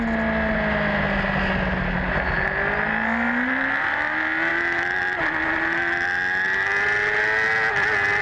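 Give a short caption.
Racing superbike engine heard onboard the bike at race speed, its pitch falling as it slows for corners and climbing again as it accelerates out, several times over.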